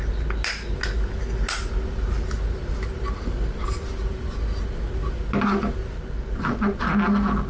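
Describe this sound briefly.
Hard plastic parts of a small transforming capsule toy clicking and snapping as its legs and head are folded and turned.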